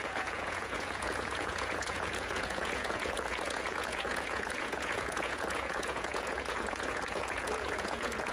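Audience and dignitaries applauding: many hands clapping in a dense, steady patter.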